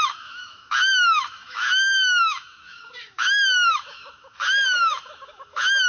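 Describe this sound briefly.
Domestic pigeon cooing briefly.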